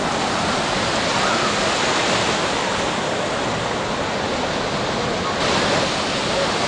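Ocean surf washing onto a sandy beach, a steady rush, with faint voices of a crowd of bathers mixed in.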